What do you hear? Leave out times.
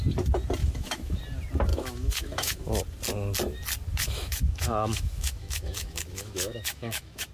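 Whole fish grilling in a wire grill basket over a charcoal fire.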